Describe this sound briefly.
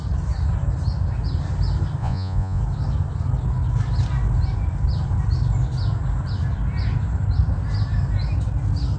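Small birds chirping.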